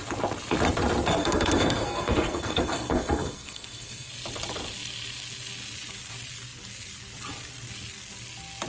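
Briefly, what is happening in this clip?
A metal slotted spoon clinks and scrapes against a wok while stirring and lifting jilabis in sugar syrup, with wet sizzling.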